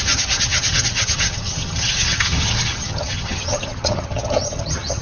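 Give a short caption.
Steel wool scrubbing a gas-range burner cap in rapid back-and-forth strokes under running tap water, rubbing off built-up carbon.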